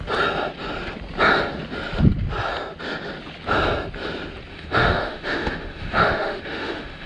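A mountain biker breathing hard and rhythmically close to the microphone under race effort, a loud breath about once a second.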